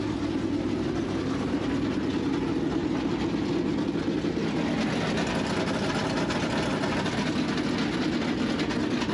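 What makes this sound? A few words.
race car engine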